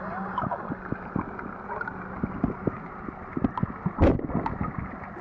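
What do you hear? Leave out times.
Underwater ambience picked up by a submerged camera.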